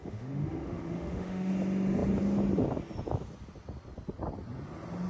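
Twin-turbo Ford Mustang Coyote 5.0 V8 brake-torqued for a launch, revved twice over a rough idle. Each time the revs climb, hold briefly, then fall away as the engine computer cuts the throttle at around 3,000–4,000 rpm. This is the fault the owner is having the tuner check in the data log.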